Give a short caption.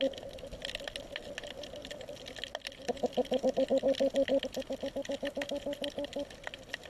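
Underwater fish sounds.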